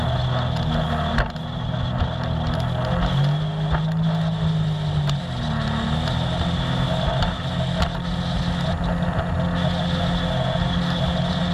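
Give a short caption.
Sea-Doo personal watercraft engine running steadily under way, with water rushing past.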